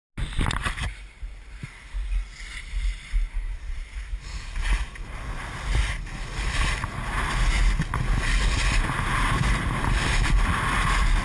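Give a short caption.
Skis sliding and scraping over packed snow at speed, with wind buffeting the microphone as a low, uneven rumble.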